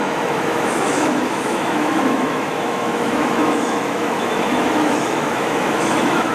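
N700-series Shinkansen train running through a curve: a steady, loud rumble of wheels and running gear, with faint brief high squeals now and then.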